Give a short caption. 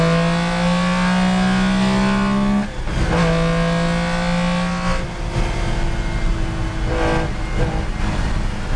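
Porsche 914/6 GT's flat-six racing engine heard from inside the cockpit on track. It slows from high speed.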